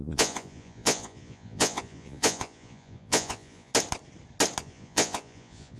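AR-15-style semi-automatic rifle fired nine times at a steady pace, roughly one shot every two-thirds of a second, each a sharp crack with a short echo.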